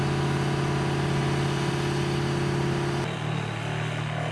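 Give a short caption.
Truck-mounted crane's diesel engine running.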